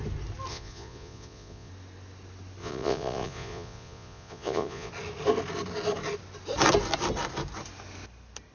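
A hand-held blade cutting and scraping a hole through a truck's fabric-covered headliner, in several short scratchy spells from about two and a half seconds in, with a few light clicks near the end.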